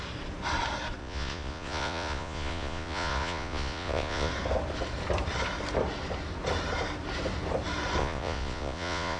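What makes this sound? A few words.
runner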